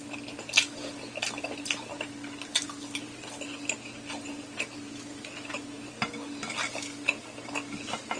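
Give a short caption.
Close-miked eating by hand: chewing and mouth sounds, with fingers and food clicking and scraping on ceramic plates and a shrimp being pulled apart.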